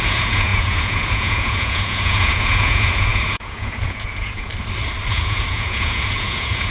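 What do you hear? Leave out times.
Strong wind buffeting the camera microphone: a steady low rumble with a hiss on top.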